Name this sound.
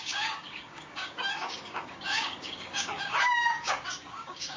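chicken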